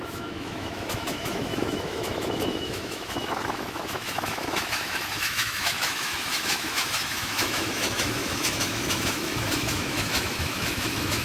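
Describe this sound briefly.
Freight train of steel-coil wagons rolling past with a steady rumble of wheels on rail.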